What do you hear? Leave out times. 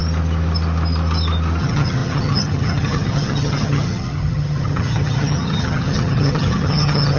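Heavy diesel engine of earthmoving machinery running continuously, its pitch shifting up and down several times, with two brief drops in loudness.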